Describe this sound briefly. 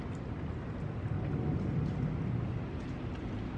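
Wind rumbling on the microphone over water lapping close by, heard from a paddleboard gliding on calm sea.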